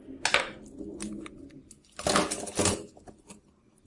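Handling sounds of a cracked smartphone being opened: a sharp click about half a second in, then a louder clattering rattle a little after two seconds as the screen assembly comes away from the phone's body.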